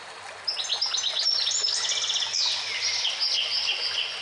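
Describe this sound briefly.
A fountain jet splashing into a pool gives a steady rush of water.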